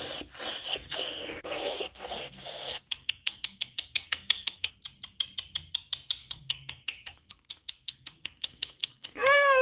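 A person's mouth sounds of pretend eating and drinking: a breathy slurping for nearly four seconds, then a quick, even run of small wet smacking clicks, about six a second, like fast chewing.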